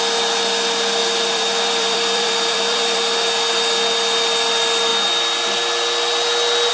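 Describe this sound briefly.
A 1-horsepower router spindle on a CNC router runs at full speed with a steady high whine. Its 1/8-inch end mill is cutting a 6 mm deep slot through PVC board.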